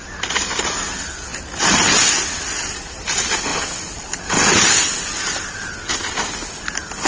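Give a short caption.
Scythe strokes cutting through standing rice stalks.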